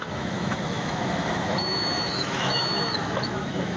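Street traffic noise: vehicles running steadily with voices in the background. Two high, steady beeps, each about half a second long, come about two and three seconds in.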